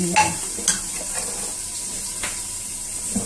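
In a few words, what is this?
ladle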